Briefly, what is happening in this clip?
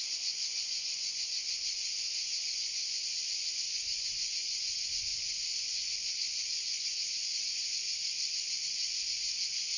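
A dense chorus of cicadas.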